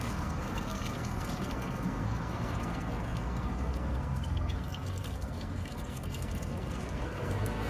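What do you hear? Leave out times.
Engine oil pouring in a steady stream from a Honda D15B's oil pan drain into a bucket, over a steady low mechanical hum. A short loud burst opens it.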